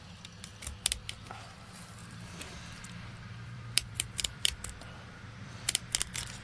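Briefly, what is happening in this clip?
Fillet knife cutting a golden tilefish fillet free, popping through the pin bones and sliding along the rib bones: a run of sharp, irregular clicks and crunches. A steady low hum runs underneath.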